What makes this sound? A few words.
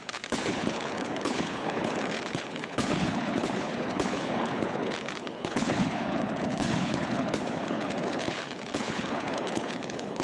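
fireworks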